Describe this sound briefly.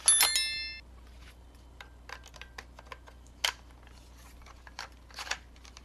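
Sharp, irregular plastic clicks and snaps of a small transformable robot toy's joints and panels being turned and locked by hand.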